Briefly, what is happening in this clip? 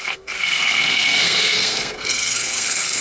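A 13 mm (half-inch) 45-degree bowl gouge taking finishing cuts on a spalted birch bowl blank spinning on a lathe.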